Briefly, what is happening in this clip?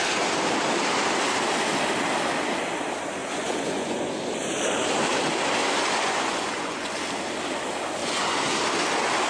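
Surf breaking on a shingle beach.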